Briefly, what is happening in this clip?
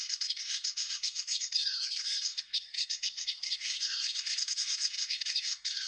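Lure recording of small birds calling, played to draw small birds down for trapping: a dense, unbroken chatter of rapid, high, squeaky chirps that keeps on without pause.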